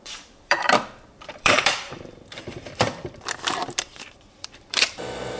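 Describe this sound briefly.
Plastic clicks and sharp clacks as the head of a capsule coffee machine is opened and latched shut with a capsule inside.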